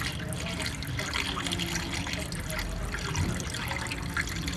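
Pink long-life coolant pouring steadily from a plastic jug into a car radiator's filler neck, a continuous splashing trickle of liquid.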